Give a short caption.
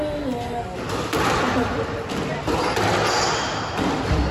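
Squash ball struck by rackets and hitting the court walls during a rally.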